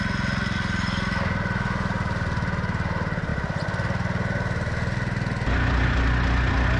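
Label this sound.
boat engine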